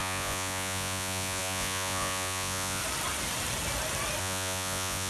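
Steady rush of water spraying and falling from a water-park play structure, mixed with the chatter of a waiting crowd.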